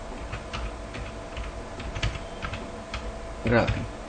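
Computer keyboard typing: a faint string of separate keystrokes as a word is typed, over a low steady hum.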